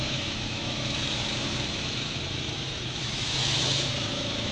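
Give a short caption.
Honda Rancher 420 ATV's single-cylinder four-stroke engine running steadily while riding a dirt trail, under a constant hiss.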